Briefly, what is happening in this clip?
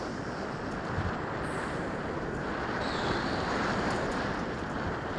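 Go-kart driving on an indoor concrete track, heard from a camera mounted on the kart.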